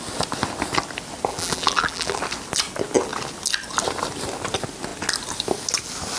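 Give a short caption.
Cotton candy being eaten up close: many irregular wet mouth clicks and smacks as mouthfuls of the floss are bitten and chewed, with soft handling of the fluffy candy between bites.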